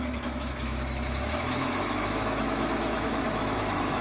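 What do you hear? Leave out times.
The M2A1 half-track's White 160AX six-cylinder petrol engine running at a steady low speed, its pitch swaying slightly with the throttle.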